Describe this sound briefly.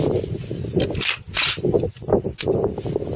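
An AR-15 rifle being loaded with a magazine.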